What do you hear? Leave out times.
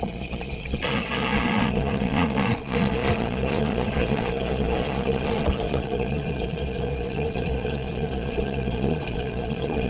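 Steady hum and low rumble of an aquarium filter pump, with water wash, heard muffled by an action camera submerged in the tank.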